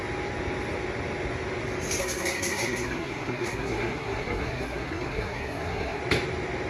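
Steady room hum with two faint tones under it, and a few light clicks of giant wooden Jenga blocks being tapped and pushed, the sharpest about six seconds in.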